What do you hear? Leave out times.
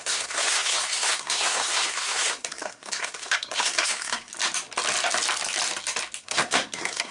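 Stiff plastic packaging crinkling and crackling in a dense run of sharp crackles and clicks as an action figure is worked loose from its tray by hand. The figure is tightly stuck.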